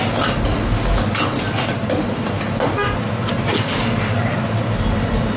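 Steel ladle stirring and scraping chopped onions and green chillies frying in oil in a large iron kadai, with repeated short scrapes and knocks over a steady low hum and frying sizzle.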